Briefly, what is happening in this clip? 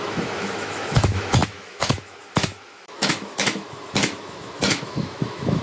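Pneumatic brad nailer firing brads into pine chair slats.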